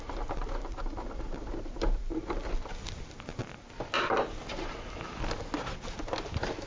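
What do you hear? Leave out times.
Scattered knocks, clicks and thumps of a plastic UPS case being handled on a bench and its cords plugged in.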